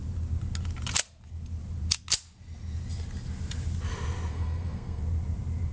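Three sharp gunshot cracks: one about a second in, then two in quick succession about a second later. Each briefly pulls the recording's level down, over a steady low hum.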